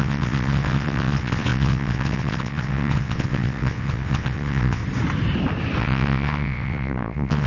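Castillo fireworks display: a dense, continuous barrage of booming shells and crackling bursts, with a faint whistle sliding down in pitch about five seconds in.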